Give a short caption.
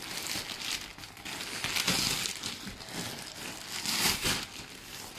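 Plastic mailing bag crinkling and rustling as it is torn open by hand, in irregular bursts of crackle.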